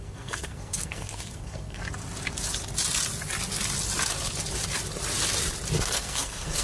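Plastic sheeting rustling with scattered clicks and knocks of handling under a car, the rustle densest in the middle and one louder knock a little past five and a half seconds in.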